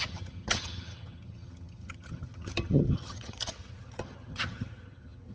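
Sharp metal clicks and knocks from handling a steel truck deck's latch and mesh frame, with one heavier thud about three seconds in, over a steady low hum.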